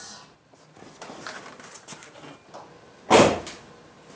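A few faint knocks and rustles, then one loud, short thump about three seconds in.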